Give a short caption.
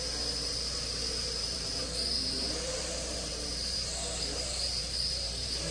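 Traxxas Alias mini quadcopter's propellers whirring in flight, a high, hissy buzz that swells and dips a little with the throttle.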